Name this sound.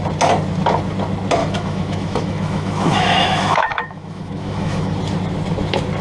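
handling noise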